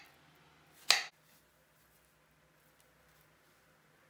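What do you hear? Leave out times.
Kitchen knife slicing a peeled banana on a bamboo cutting board.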